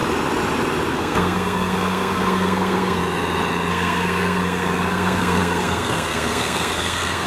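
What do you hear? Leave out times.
Kubota M6040SU tractor's four-cylinder diesel engine running steadily under load while the tractor pushes and tills deep wet mud.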